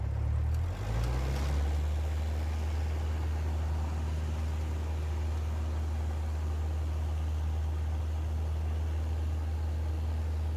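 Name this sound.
airplane engine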